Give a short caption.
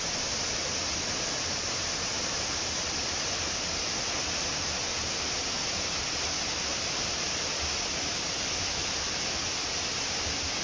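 The Kabaragoi waterfall, a 23 m fall over rock, rushes steadily as a constant hiss of falling water.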